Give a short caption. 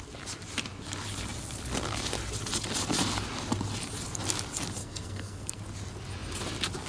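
Hands working the ankle strap of a Salomon cross-country skate boot: the plastic click buckle snaps, the strap tears open and presses shut, and the boot shell and liner rustle under handling, with many sharp clicks throughout.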